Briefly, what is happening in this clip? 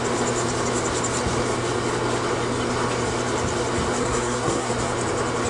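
Steady fan-like hum and hiss.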